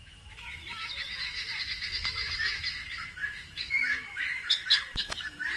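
Domestic partridges calling: a rapid chattering call from about a second in to halfway through, followed by a few scattered short calls.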